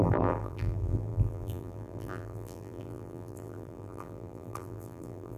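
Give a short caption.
Fingers picking at a whole fried pompano, making faint scattered clicks and soft squishes as the crisp skin and flesh are pulled apart.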